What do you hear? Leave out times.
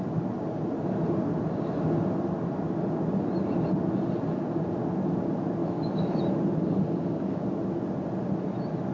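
Interior driving noise of a Toyota Corolla 125h hybrid at road speed: a steady rumble of tyres and wind.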